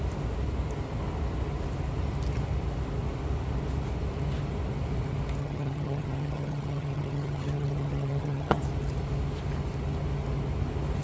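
A steady low hum, with faint clicks of a knife working against a cutting board as a chicken is filleted, and one sharper tick about eight and a half seconds in.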